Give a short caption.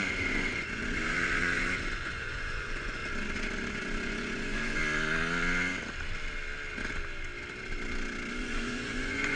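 Dirt bike engine being ridden, revving up and easing off again and again as the throttle is worked.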